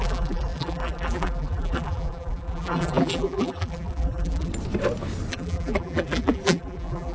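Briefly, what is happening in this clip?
Handling a lawn mower's plastic grass catcher: a run of clatters, knocks and short scrapes as the bag is carried over and refitted to the back of the mower, over a steady low rumble.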